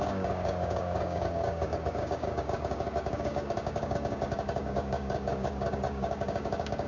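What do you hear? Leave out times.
2005 Arctic Cat M6 snowmobile's two-stroke twin, just pull-started, running steadily and loud with a fast, even exhaust pulse. A single sharp knock.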